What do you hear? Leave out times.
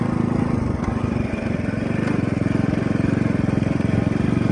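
Motorcycle engine running steadily at riding speed.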